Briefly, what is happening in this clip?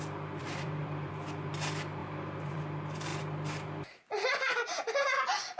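A table knife scraping across dry toast in short strokes over a steady low hum, which both stop abruptly.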